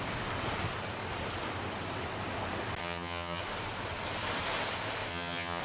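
A boat's engine runs steadily with water and wind noise, while a bird gives about half a dozen short, high chirps from about half a second in.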